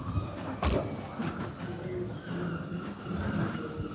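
A single sharp knock about a second in, then faint, indistinct voices and room noise.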